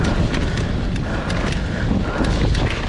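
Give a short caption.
Mountain bike riding fast down a dirt trail: wind rushing over the microphone and the bike rattling, with many sharp knocks as it goes over bumps.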